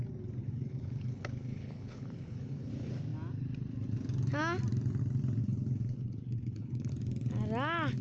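A motor runs with a steady low hum, with a few sharp knocks of a blade cutting into the coconut palm's heart. A rising call cuts in about halfway, and a rooster starts to crow at the very end.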